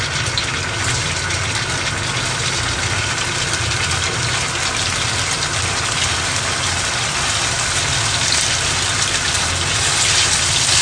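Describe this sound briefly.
Cubes of firm tofu sizzling in hot oil in a nonstick frying pan as they are set in one by one, a steady frying hiss that grows a little louder as the pan fills. A few sharp ticks stand out.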